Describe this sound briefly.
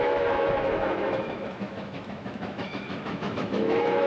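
Soo Line 1003, a 2-8-2 Mikado steam locomotive, blowing its steam whistle for a grade crossing in the long, long, short, long pattern.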